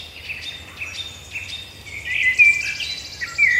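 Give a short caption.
Several birds chirping and whistling: many short rising and falling calls, overlapping, over a faint low background hum.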